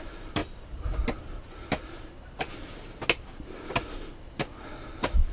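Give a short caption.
A hiker's footsteps climbing a rocky mountain trail.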